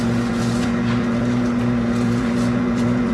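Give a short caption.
Microwave oven running.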